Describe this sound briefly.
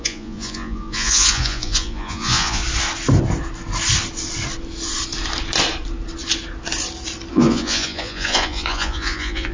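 Adhesive tape being pulled and torn in several rasping rips, with sharp clicks and rustling as it is handled and pressed onto fibreglass mesh.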